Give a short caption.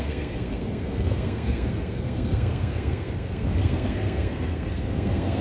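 Railroad cars rolling steadily past, with a continuous low rumble and the clickety-clack and scattered sharp clicks of steel wheels over the rails.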